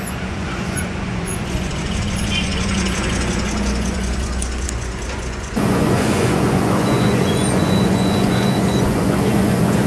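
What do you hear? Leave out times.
City buses running and idling in street traffic, with the voices of people around them.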